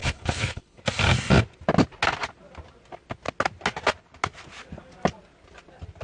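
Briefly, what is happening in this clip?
Irregular handling noise: scrapes, clicks and knocks of the plastic bottom cover of an Acer Aspire E5-576 laptop being pressed down and snapped into place, with cables shifted on the bench.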